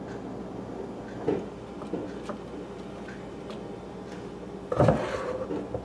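Metal spoon working batter in a stainless steel mixing bowl: a few faint clicks and taps, then one louder scrape of the spoon against the bowl about four and a half seconds in.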